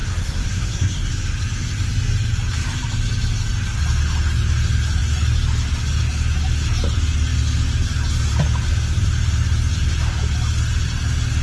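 Water running from an outdoor tap and splashing into a clay bowl, with a few faint clinks, over a steady low rumble that grows louder about three and a half seconds in.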